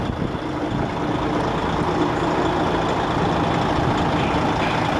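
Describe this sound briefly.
DAF XF105.510 tractor unit's 12.9-litre PACCAR MX six-cylinder diesel idling steadily.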